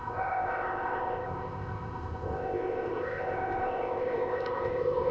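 Air horn of a CSX GE Evolution-series diesel locomotive: a short blast, then a longer one about two seconds later, over the low rumble of the train.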